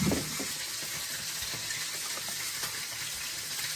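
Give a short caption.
Chicken pieces sizzling in hot oil in a cast-iron skillet as they brown.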